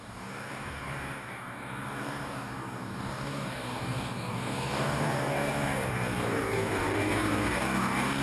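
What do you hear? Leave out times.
Paramotor engine and propeller running on the ground, its pitch wavering up and down.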